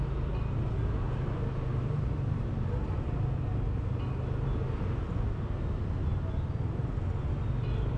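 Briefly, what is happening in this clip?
Steady low rumble of a car driving slowly along a paved street in traffic.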